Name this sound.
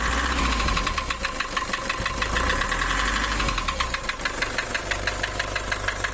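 diesel engine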